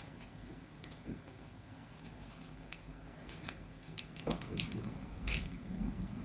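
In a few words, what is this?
watch bracelet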